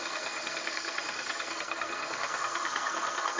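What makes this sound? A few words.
air compressor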